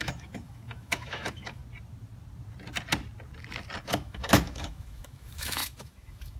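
Footsteps crunching on dry leaves and grit: an irregular series of light crunches and clicks, the loudest a little past four seconds in.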